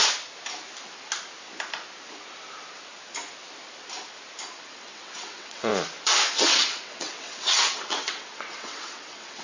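A dog barking: one short bark right at the start, then a quick falling whine and a run of four or five short barks between about five and a half and eight seconds in.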